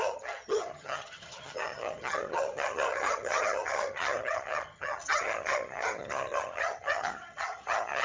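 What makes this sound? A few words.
dog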